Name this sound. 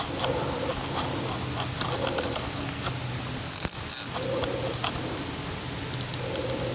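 animal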